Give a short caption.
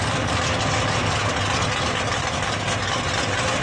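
Drag race car's engine idling steadily, loud and even, without revving.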